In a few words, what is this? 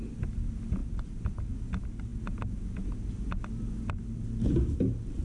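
footsteps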